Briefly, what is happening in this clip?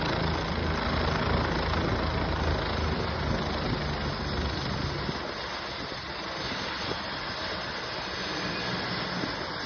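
Bell 429 twin-turbine helicopter hovering low and settling onto a helipad to land: steady rotor and turbine noise over a deep drone.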